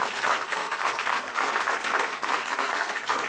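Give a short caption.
Applause from a small crowd: many people clapping steadily in response to a pledge to ban military-style assault rifles.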